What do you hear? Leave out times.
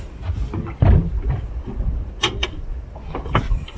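Irregular knocks and clicks.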